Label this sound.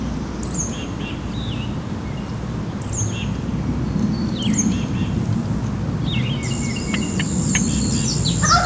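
wild turkey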